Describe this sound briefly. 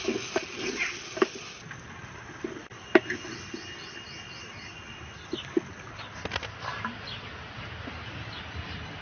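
Red chillies sizzling in hot oil in a clay pot, with knocks and scrapes of a wooden spoon against the clay.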